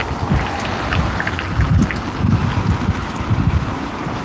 Sound effects > Vehicles
slow moving car wintertyres near and passing cars distant
Slow-moving car with studded tyres driving to a crossing of a busy road with traffic. Recorded near a busy urban road on a parking lot in near-zero temperature, using the default device microphone of a Samsung Galaxy S20+.
traffic, slow, car, studded-tyres